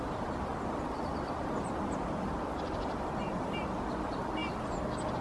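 Short, high chirps of small songbirds, scattered and sometimes in quick pairs, from about half a second in, over a steady low background rumble.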